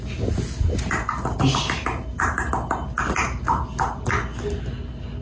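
A cockatiel inside a plush tent makes an irregular run of sharp clicks and short chirp-like notes for about three seconds, then goes quiet.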